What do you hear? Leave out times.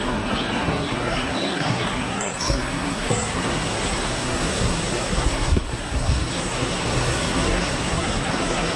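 Small birds chirping again and again over a steady, loud rushing noise.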